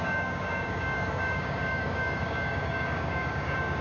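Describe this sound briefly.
Diesel engine of a SunRail MP32PH-Q commuter locomotive as it moves its train away from the platform, running steadily with a constant high whine.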